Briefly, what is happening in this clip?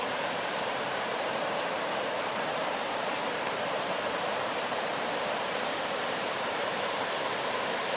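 Shallow mountain stream rushing over rocks and boulders in white-water riffles: a steady, unbroken rush of water.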